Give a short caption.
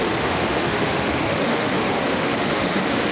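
Flood-swollen creek rushing over boulders: a loud, steady rush of whitewater.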